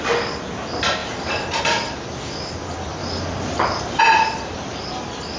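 Short, harsh bird calls at a weaver colony: a few scattered ones early on and one loud, sudden call about three and a half seconds in. Behind them a faint high chirp repeats evenly about twice a second.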